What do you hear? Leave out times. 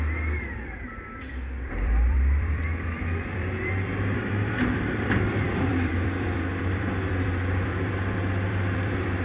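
Heavy diesel engines of dump trucks running and revving, rising and falling in loudness.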